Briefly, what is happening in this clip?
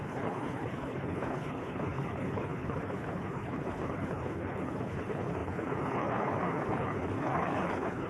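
Steady engine and tyre noise inside a moving car's cabin, driving on a hail-covered road.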